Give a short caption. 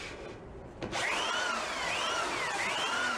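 Makita belt sander sanding a wooden snare drum shell. It is switched on in short bursts, its motor whining down after each, to keep it from cutting constantly.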